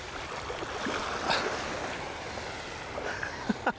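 Small surf waves washing onto a sandy beach at the water's edge, a steady rush of water, with a short voice sound just before the end.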